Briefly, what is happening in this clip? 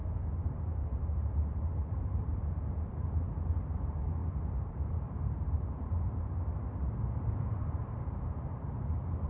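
Road traffic noise.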